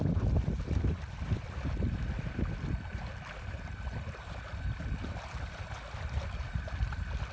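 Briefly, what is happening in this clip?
Wind buffeting the microphone and water rushing past an inflatable kayak moving under a small electric trolling motor.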